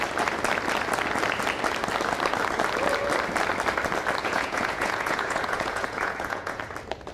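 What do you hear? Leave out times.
Theatre audience applauding: a few scattered claps.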